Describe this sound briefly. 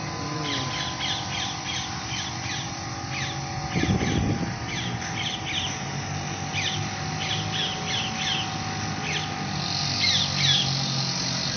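Many birds chirping in short repeated calls over a steady low rumble.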